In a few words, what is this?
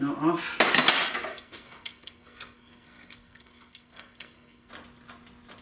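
socket wrench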